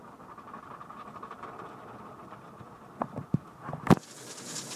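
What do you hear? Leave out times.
Automatic car wash heard from inside the car.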